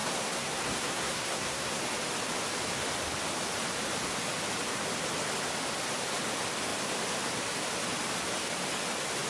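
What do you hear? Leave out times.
Small waterfall and the cascading stream below it, water pouring and splashing over rocks in a steady, even rush that is bright and hissy with little deep rumble.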